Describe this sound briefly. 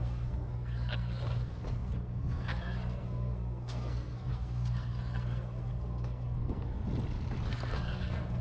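Boat engine running steadily in a low hum, with wind and water noise over it and short clicking sounds now and then.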